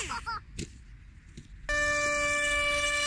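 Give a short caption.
Electric motor and propeller of an RC foam plane whining at a steady pitch.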